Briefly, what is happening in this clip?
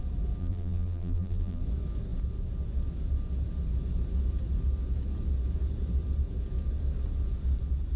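Cabin noise inside an Embraer 190 rolling on the ground after landing: a steady low rumble of the wheels and airframe, with a steady high tone and the GE CF34 engines' whine slowly falling in pitch as they spool down.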